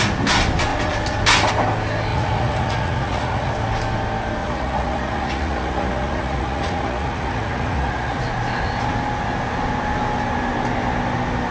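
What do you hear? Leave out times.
JR East 205 series 5000 subseries motor car with a Toyo IGBT-VVVF inverter running on the line: a steady rumble with wheels clicking over rail joints.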